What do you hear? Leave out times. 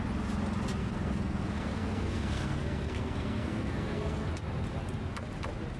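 A motor vehicle engine running close by over street traffic noise, with scattered sharp clicks and knocks throughout.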